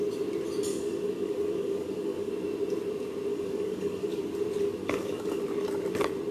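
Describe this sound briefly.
A steady machine hum.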